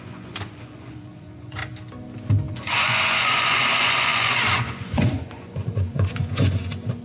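Cordless drill-driver running for about two seconds, driving a screw that fixes an LED light fitting to the side of a kitchen cabinet. A few sharp clicks and knocks come before and after it.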